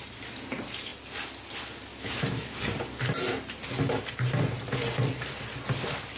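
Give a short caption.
Tap water running into a bowl of vegetable fern leaves in a stainless steel sink while a hand swishes and squeezes the leaves through the water.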